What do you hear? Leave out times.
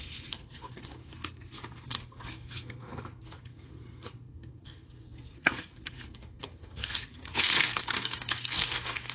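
Light rustling and clicking of trading cards and clear plastic card sleeves handled with nitrile gloves.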